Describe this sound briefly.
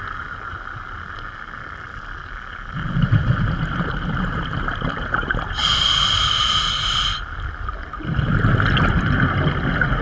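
Scuba diver breathing through a regulator underwater.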